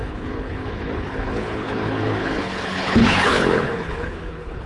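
Street traffic: an engine running steadily, and a vehicle passing close by, swelling to its loudest about three seconds in with a short knock and then fading away.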